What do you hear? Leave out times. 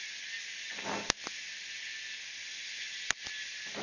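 Remington Airacobra .177 PCP air rifle being fired.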